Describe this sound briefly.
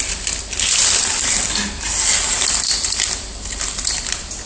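Plastic Indomie instant-noodle packet crinkling and tearing in the hands as the noodle block is taken out, a crisp rustle in uneven bursts.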